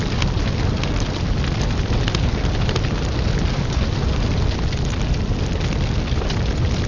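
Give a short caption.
A large house fire roaring, with a steady deep rumble and constant crackling and popping.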